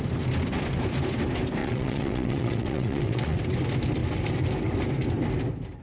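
Autec AES-425 automatic car wash machinery running loudly and steadily, with a low hum under a spray-like hiss, then shutting off abruptly about six seconds in.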